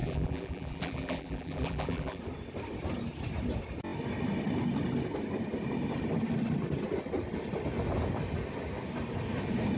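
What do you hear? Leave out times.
Passenger train running on the rails, a loud steady rumble with the clickety-clack of wheels over the track.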